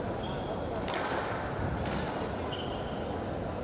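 Squash rally sounds on a court: a sharp ball strike about a second in, with short high-pitched squeaks of court shoes on the wooden floor.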